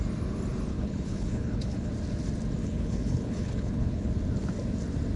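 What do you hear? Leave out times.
Tata Altroz hatchback driving along a road, heard from inside the cabin: a steady low rumble of engine and tyres.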